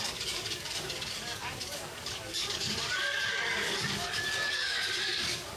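A horse whinnying: one long call that starts about two and a half seconds in and lasts a little over two seconds.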